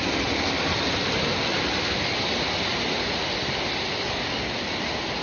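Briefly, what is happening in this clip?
Lionel O-gauge model train rolling past close by on its track.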